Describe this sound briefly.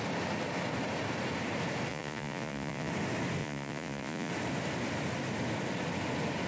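Ocean surf breaking and washing over a rocky shoreline: a steady rushing noise without letup.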